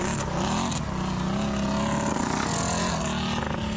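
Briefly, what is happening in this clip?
Snorkeled ATV engine running steadily under load as the machine churns through deep mud and water.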